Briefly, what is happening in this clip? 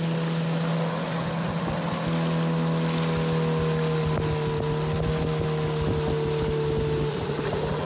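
A small boat's motor running steadily.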